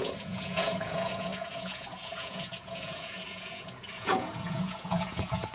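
2007 Kohler Wellworth toilet flushing, heard from inside the open tank: water starts rushing out all at once and keeps going, gradually easing off, with one brief louder burst about four seconds in.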